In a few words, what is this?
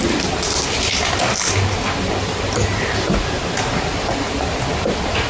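candy wrapper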